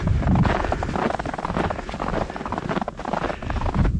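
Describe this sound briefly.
Footsteps crunching through fresh snow at a walking pace, a steady run of repeated strides.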